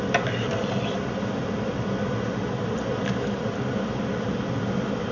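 A steel ladle scooping congee, clinking lightly against the pot and bowl a few times, over a steady background hum.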